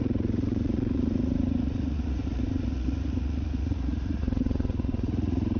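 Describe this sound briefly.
Dirt bike engine running steadily while riding, with its pitch dipping briefly a few times as the throttle eases and comes back.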